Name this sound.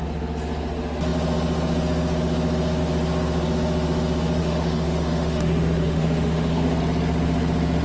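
car engine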